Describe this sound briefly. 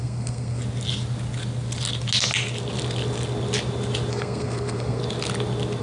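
Thick slime being folded and kneaded by hand, giving a run of sharp clicks and pops as pockets of trapped air are squeezed out.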